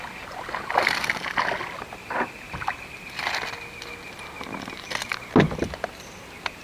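A small hooked fish, a young peacock bass (tucunaré), splashing at the surface as it is reeled in toward a plastic kayak, with a sharp knock about five and a half seconds in.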